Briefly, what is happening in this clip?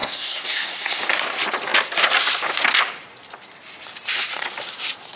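Paper pages of a printed instruction booklet rustling and flapping as they are turned and handled by hand.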